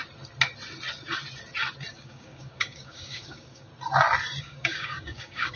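Spatula scraping and slapping through thick tomato masala in a metal kadhai, in irregular strokes. A brief falling whine about three and a half seconds in is the loudest sound.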